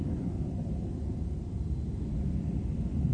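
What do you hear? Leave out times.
Jet airliner climbing away after takeoff.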